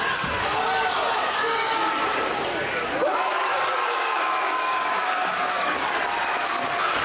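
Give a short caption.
Basketball dribbling on a hardwood gym floor, with the indistinct voices of a crowd of spectators throughout.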